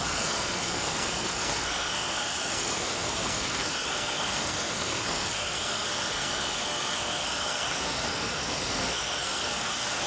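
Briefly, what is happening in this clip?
Power grinder grinding the chipped edges off a hardened steel farrier's fuller, removing the chips from its striking surface.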